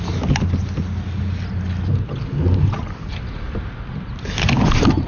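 Wind noise on the microphone aboard a fishing kayak: a steady low rumble that fades out about two seconds in, with a few small handling knocks and a short rushing burst near the end.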